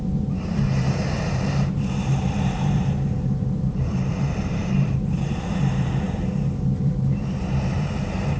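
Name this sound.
breathing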